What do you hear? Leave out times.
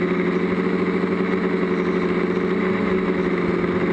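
TBS Discovery quadcopter's DJI brushless motors and propellers buzzing in flight, heard up close from the camera mounted on the craft.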